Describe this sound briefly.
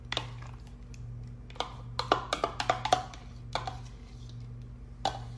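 A serving spoon tapping and scraping against a measuring cup and a plastic mixing bowl as mayonnaise is spooned in. The result is a series of irregular clinks and knocks that bunch together a few times.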